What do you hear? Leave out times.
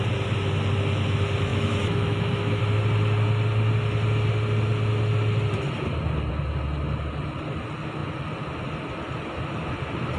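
Car engine and tyre noise heard from inside the cabin while driving at a steady pace.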